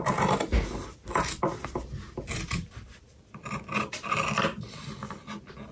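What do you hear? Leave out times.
Scissors cutting fabric, with the cloth rustling and rubbing as it is handled.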